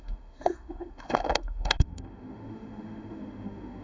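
A few sharp clicks and knocks, the loudest about two seconds in. Then a diesel multiple unit's engines run steadily as the train moves off.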